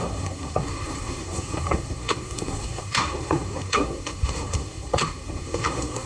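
Scattered light clicks and ticks, irregularly spaced, as stripped wire ends are handled and twisted together by hand; the sharpest click comes about halfway through.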